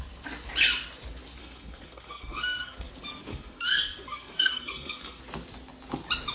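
Yorkshire terrier puppies at play giving short, high-pitched squeaky yips, about five spread over several seconds, one rising in pitch.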